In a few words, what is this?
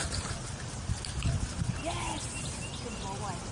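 teeter-totter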